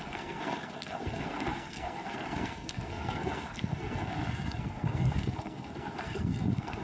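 Water splashing and sloshing around legs wading through shallow sea water while inflatable floats are dragged along, with heavier surges of splashing near the end.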